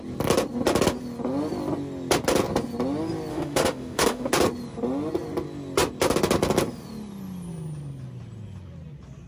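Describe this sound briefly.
Two 2JZ straight-six engines, in a Lexus IS300 and a Mk4 Toyota Supra, revving against each other.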